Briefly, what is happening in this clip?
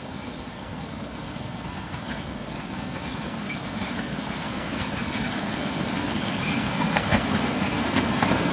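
Small narrow-gauge steam locomotive hauling a train of open coaches past.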